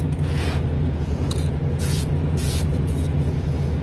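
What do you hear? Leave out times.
Short hissing bursts from an aerosol can of Testors Extreme Lacquer, fogging a light mist coat of gold metallic onto a model car body.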